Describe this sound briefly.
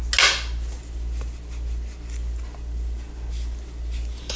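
Keycaps being pulled off a mechanical keyboard and set down: scattered light plastic clicks and taps.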